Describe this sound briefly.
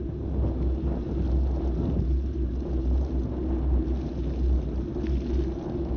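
Wind rumble on the microphone of a camera riding on a moving mountain bike, with steady riding noise underneath.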